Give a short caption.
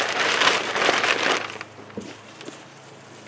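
Potting mix poured from a bag into a container and crumbled by a gloved hand.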